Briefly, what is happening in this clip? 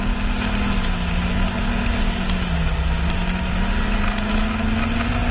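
Yamaha Apex snowmobile's four-stroke inline-four engine running at trail speed.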